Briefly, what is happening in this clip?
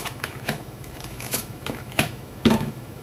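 Tarot cards being taken from the deck and laid on the table: a series of faint, irregular card clicks and slides.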